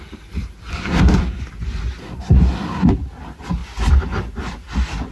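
A new carpet being handled and pressed into a car's rear cargo area: rubbing and rustling with a few dull thumps at irregular moments.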